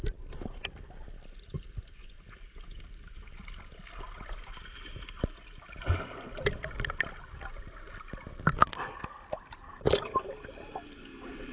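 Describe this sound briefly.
Sound picked up by a camera held underwater: muffled gurgling and bubbling.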